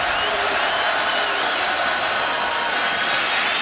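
Steady stadium crowd noise at a football game: a continuous roar from the stands with faint scattered voices in it.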